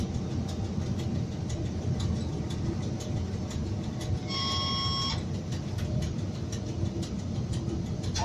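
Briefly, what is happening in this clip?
Electric train running along the track, heard from the cab: a steady rumble with faint clicks of the wheels.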